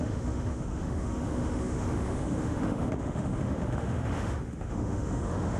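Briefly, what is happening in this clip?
2019 Kawasaki Ninja 400's parallel-twin engine, with an aftermarket full exhaust, running hard at track speed, its pitch rising and falling with the throttle and gears, under heavy wind rush on the microphone.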